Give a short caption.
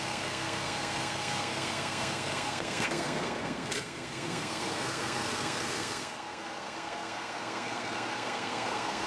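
Steady rushing noise from the wall-test chamber's pressure and water-spray equipment.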